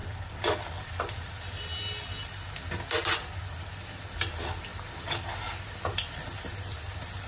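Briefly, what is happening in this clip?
Small rice-and-urad-dal batter balls deep-frying in oil in a steel pan, giving a faint steady sizzle.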